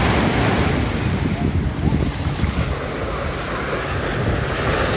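Small surf waves washing over sand and broken shells at the water's edge, with wind buffeting the microphone.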